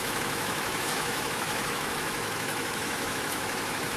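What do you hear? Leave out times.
Butterfly ten-head, nine-needle commercial embroidery machine running at 750 rpm, stitching garments: a steady, even mechanical noise with a faint steady hum.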